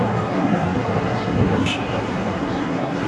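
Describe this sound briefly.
Steady city and elevated-railway noise as a New York City subway 1 train of R62-series cars approaches along the elevated curve.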